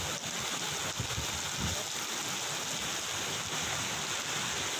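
Heavy rain pouring down steadily, with gusts of wind rumbling in the first couple of seconds.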